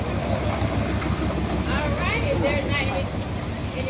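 Indistinct voices about halfway through, over a steady low rumble.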